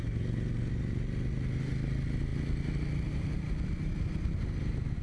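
KTM 790 Duke's parallel-twin engine running at a steady road speed, heard from the rider's seat, over a low rushing noise.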